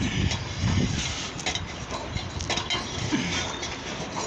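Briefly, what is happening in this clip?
Irregular knocks and clicks of a ladder being climbed, hands and feet striking and gripping the rungs, with phone handling rustle.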